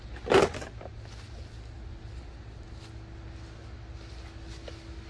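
A single loud, brief plastic clatter and rustle about half a second in, as a pair of plastic leaf scoops is dropped onto leaf-strewn grass. After it, a steady low background rumble with a faint hum.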